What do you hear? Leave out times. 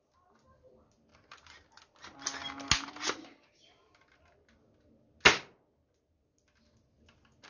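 Plastic toy rifle being cocked and fired over and over.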